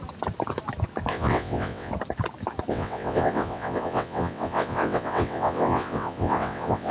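Horse walking on a trail: hooves clip-clopping in a steady run of short, irregular knocks.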